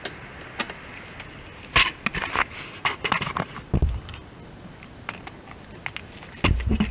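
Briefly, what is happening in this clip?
Scattered clicks, rustling and knocks of hands and tools working inside a car's front wheel-arch liner.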